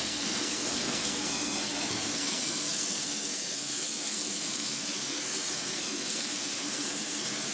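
Soda blaster gun spraying baking soda under compressed air: a steady hiss, with a low rumble underneath that drops away about one and a half seconds in.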